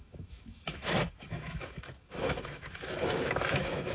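Cardboard pizza box rustling and scraping as a slice is pulled out of it: a short burst about a second in, then a longer, louder crackly stretch near the end.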